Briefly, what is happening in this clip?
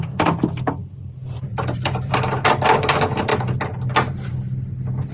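Metal latch parts clinking and clicking in hand as a door latch mechanism is fitted into a Porsche 968 door shell.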